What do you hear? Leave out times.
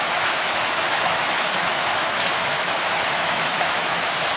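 Steady rain: an even hiss, with a few louder single drops ticking now and then.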